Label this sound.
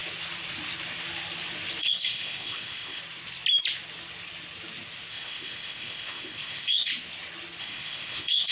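songbird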